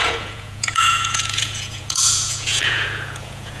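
Plastic TE Super Seal 1.0 connector being handled and pushed into its socket on a Holley Dominator ECU, with a sharp click and short ringing about a second in. Plastic rubbing and a smaller click follow near three seconds.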